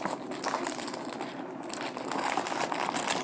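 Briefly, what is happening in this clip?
A sandwich wrapper crinkling and crumpling as it is handled and folded around the sandwich: a dense, continuous run of small crackles.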